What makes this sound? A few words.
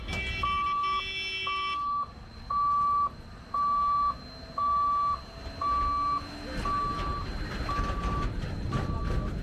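crossing buzzer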